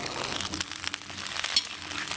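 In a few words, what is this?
frying potatoes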